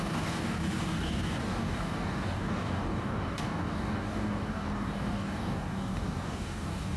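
Steady road noise heard from inside a moving car: engine and tyre rumble with a low hum. One sharp click about three and a half seconds in.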